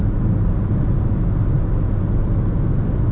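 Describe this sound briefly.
Fiat Egea's 1.6 turbodiesel four-cylinder and its tyres at motorway cruising speed: a steady, even, low rumble that does not change.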